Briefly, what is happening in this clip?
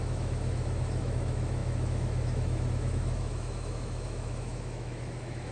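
Outdoor unit of a 2014 Concord 3-ton heat pump running in heating mode.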